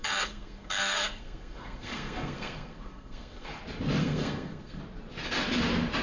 bensberg, overather straße, construction market, door bells
soundmap nrw: social ambiences/ listen to the people in & outdoor topographic field recordings
Bergisch Gladbach, Germany, July 2009